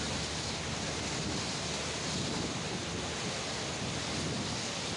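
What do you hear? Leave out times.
Steady rushing wind and water noise aboard a moving river boat, with wind buffeting the microphone.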